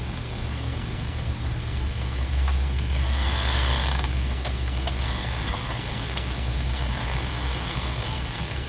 太巴塱國小, Fata'an - Bus station
In the side of the road, Traffic Sound, Small village, Bus station, Very hot weather
Zoom H2n MS+ XY